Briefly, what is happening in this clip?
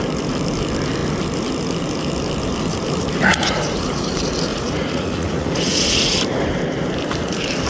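Steady rushing of water at a spillway.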